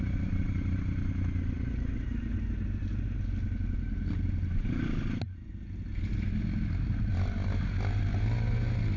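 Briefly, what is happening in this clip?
Small four-stroke YX pit bike engine running under way, heard from a camera mounted on the bike, its pitch shifting a little with the throttle.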